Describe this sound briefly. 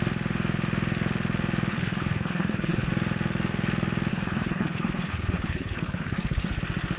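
Small old air-cooled stationary engine idling very slowly, each firing stroke heard separately while its throttle is held down below the governor's setting.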